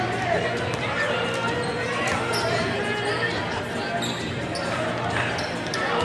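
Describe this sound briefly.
Basketball game in a gym.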